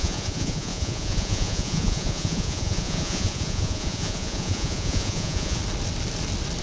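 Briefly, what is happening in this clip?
Heavy rain pelting a moving car's windshield and roof, heard from inside the cabin as a steady hiss over the low road and engine noise.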